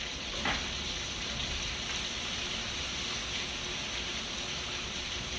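Heavy rain pouring down in a steady hiss, with one brief knock about half a second in.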